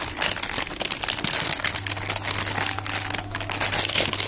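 Plastic wrapper of a Cadbury Dairy Milk chocolate bar crinkling as hands work at it, trying to tear it open without it giving way.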